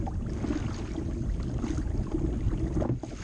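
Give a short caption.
Water splashing and lapping against the hull of a moving Hobie fishing kayak on choppy water, with wind rumbling on the microphone and now and then a sharper slap or knock.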